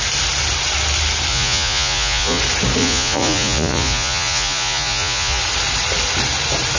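Small fish shallow-frying in hot oil in an aluminium kadai, giving a steady sizzle.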